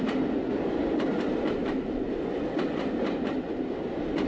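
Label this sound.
steam train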